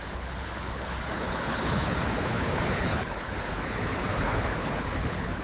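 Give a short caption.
Rough sea surf breaking and washing onto the shore, swelling and easing in surges, with wind rumbling on the microphone.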